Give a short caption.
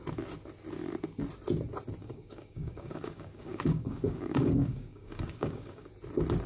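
A small knife cutting through the stitching between the sole and welt of an old golf shoe: irregular small snaps, scrapes and rustles.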